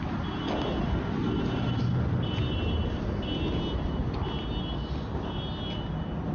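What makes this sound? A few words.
reversing alarm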